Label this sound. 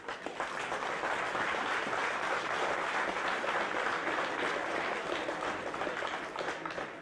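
crowd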